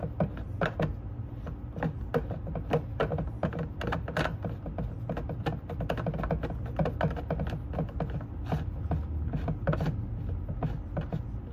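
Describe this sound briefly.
Hands fitting the plastic top cover onto a Husqvarna 371 XP chainsaw.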